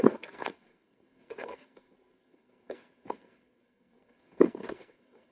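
Short rustles and clicks of hand work on small wiring: a rocker switch, its wire connectors and a pair of crimping pliers being handled, about six times. The loudest come near the start and about three-quarters of the way in.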